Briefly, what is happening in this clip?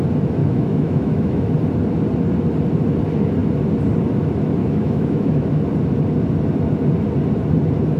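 Steady in-flight cabin noise of an Airbus A319-100 on approach, heard from a window seat over the wing: the jet engines and rushing airflow make an even, mostly low-pitched rumble with a fainter hiss above it, unchanging throughout.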